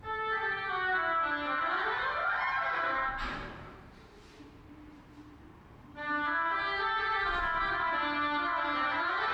Poznan, Fredry street, Grand Theater - practice
recorded in one of the corridors of the Grand Theatre in Poznan. Orchestra member practicing their instrument. A few employees walk across the corridor giving me suspicious looks. One of them sings a little tune. (sony d50)
Poznań, Poland, 9 June 2018